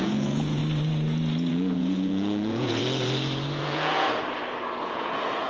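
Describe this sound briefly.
Porsche 911 GT2 RS's twin-turbo flat-six driven hard, its revs climbing and dropping again and again through gear changes and lifts.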